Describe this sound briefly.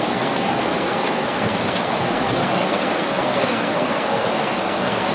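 Steady rain falling on the trees.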